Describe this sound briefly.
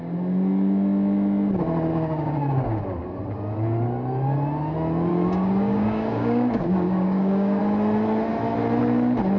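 Rally car engine heard from inside the cabin.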